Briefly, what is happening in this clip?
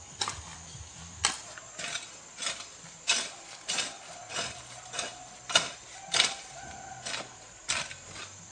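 A hoe's blade striking dry ground over and over.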